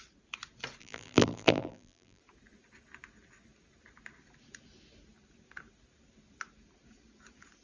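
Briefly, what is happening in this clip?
Light plastic clicks and taps in several quick runs as a hot glue gun is worked along a 3D-printed plastic case.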